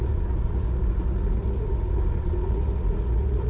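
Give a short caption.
Inside an Alexander Dennis Enviro400H MMC hybrid double-decker bus under way: a steady low drivetrain rumble with a faint held whine over it.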